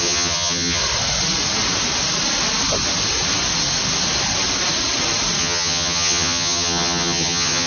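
Steady loud hiss of a C-17 Globemaster III's turbofan engines and slipstream, heard inside the cargo hold with the paratroop door open.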